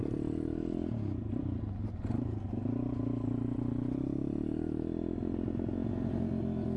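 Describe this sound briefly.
SSR 140cc pit bike's single-cylinder four-stroke engine running under way.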